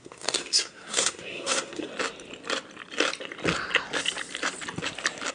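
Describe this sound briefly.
Close-miked eating sounds: two people slurping and chewing instant noodles, with a dense run of wet mouth clicks and smacks and now and then a fork or chopsticks knocking on a plate.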